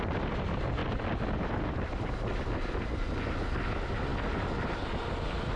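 Heavy, steady wind noise buffeting the microphone on a moving Honda XRE 300 motorcycle, mixed with the bike's running and road noise.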